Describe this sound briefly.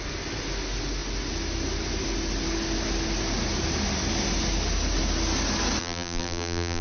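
Suburban electric train running.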